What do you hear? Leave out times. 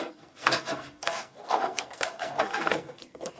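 Hands handling a small 3D-printed plastic camera mount.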